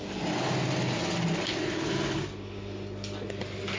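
Industrial sewing machine stitching jute bag fabric for about two seconds, then the stitching stops and a steady hum carries on.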